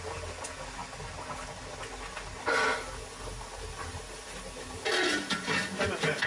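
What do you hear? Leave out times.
Fish curry simmering in a wok with a steady low hiss.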